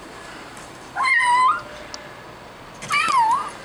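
A kitten meowing twice, two short calls about two seconds apart.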